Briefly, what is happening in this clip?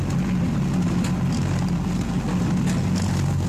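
A sailboat's inboard engine running steadily at constant speed, with a rush of wind and water over the hull.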